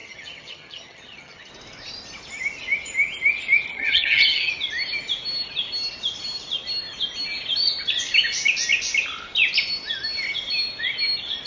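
Birds chirping: many short gliding chirps, soft at first and livelier from about two and a half seconds in, several a second, over a faint background hiss.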